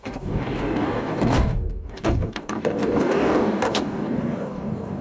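A van's sliding side door rolling along its track and clunking, followed by knocks and handling noises.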